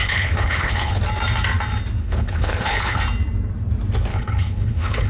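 Cashew nuts poured from a plastic bag onto a plate on a kitchen scale: a quick patter of small clicks for about three and a half seconds, then a few scattered clicks. A steady low hum runs underneath.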